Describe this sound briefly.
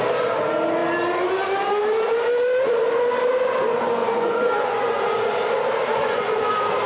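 2010 Formula One cars' 2.4-litre V8 engines at high revs, braking and accelerating past one after another. The overlapping engine notes keep rising and falling through the gear changes, and the sound never stops.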